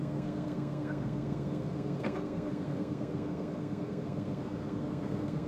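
Steady hum of a SOR NB 12 City city bus standing in traffic with its engine idling, heard from the driver's cab, with a single faint click about two seconds in.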